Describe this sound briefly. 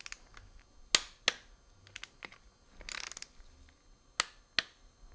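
Ratchet wrench clicking as it turns the mounting bolts of a motorcycle engine's cam chain tensioner: two short runs of rapid clicks, with a few single sharp metal clicks and taps between and after.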